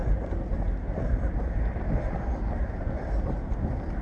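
Wind buffeting a moving GoPro's microphone: a steady low rumble with a hiss over it.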